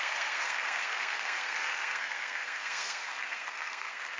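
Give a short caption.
A large seated audience applauding steadily.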